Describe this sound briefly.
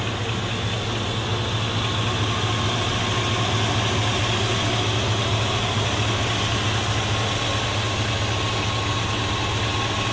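Chevrolet small-block V8 with an Edelbrock four-barrel carburetor and mild cam, idling steadily.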